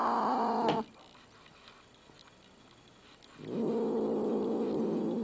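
Angry white Scottish Fold cat giving threat calls: a loud yowl falling in pitch that breaks off about half a second in, then after a pause a low, steady growling yowl starting about three and a half seconds in.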